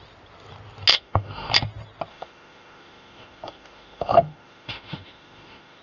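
A string of sharp clicks and light knocks, two of them much louder, about a second and a half and one and a half seconds in, with smaller ticks after and a dull knock a little past halfway.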